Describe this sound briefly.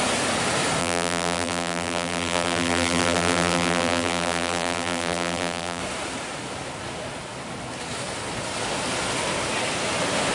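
Ocean surf breaking.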